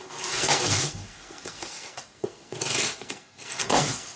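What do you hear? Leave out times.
Cardboard guitar shipping box being cut open with a lock-blade knife: irregular scraping and slicing through packing tape, with several louder tearing rips and the knock and rustle of the cardboard flaps.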